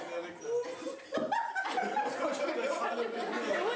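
Group of men laughing and chuckling amid indistinct talk, with a short lull a little over a second in.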